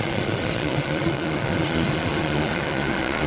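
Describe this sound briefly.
Merseyrail Class 777 electric train moving past the platform.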